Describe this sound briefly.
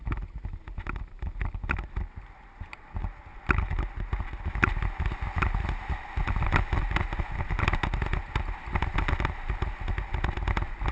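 Mountain bike rolling fast down a dirt and gravel trail: wind buffeting the GoPro's microphone in a steady low rumble, with tyre crunch and many sharp rattles and knocks from the bike over the bumps.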